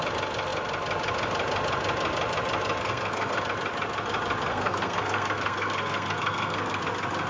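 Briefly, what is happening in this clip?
Mitsubishi Strada Triton diesel engine idling rough, with a rapid, steady tak-tak-tak knock. The knock carries on with injector number 3 cut out, so that cylinder is not its cause; the mechanic comes to suspect injector number 1.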